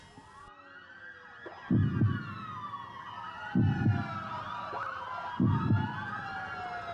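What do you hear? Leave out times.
Several emergency-vehicle sirens wailing over one another, rising and falling.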